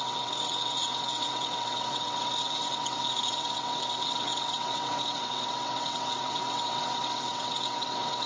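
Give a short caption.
CNC milling machine thread-milling a four-start worm gear under flood coolant: the spindle runs with a steady high whine while the cutter cuts and the coolant sprays.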